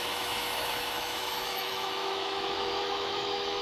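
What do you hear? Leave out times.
Table saw running and cutting a long strip of wood.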